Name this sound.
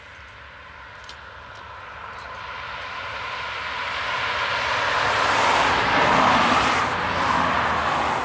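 train horn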